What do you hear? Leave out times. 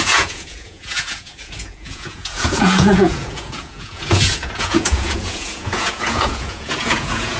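Cured spray-foam insulation being picked and scraped by hand off a narrowboat's steel hull inside an opened wall cavity: irregular sharp scrapes, cracks and knocks.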